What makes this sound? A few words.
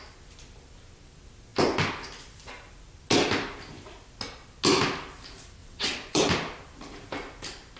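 tap shoes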